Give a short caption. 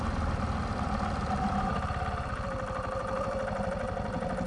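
Suzuki GrassTracker BigBoy's 250 cc single-cylinder engine running steadily.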